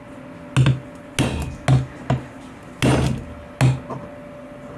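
Claw hammer striking the end of a chisel wedged into a resin-bonded carbon fibre moulding, trying to break the stuck side off. Six sharp blows land in about three seconds, unevenly spaced.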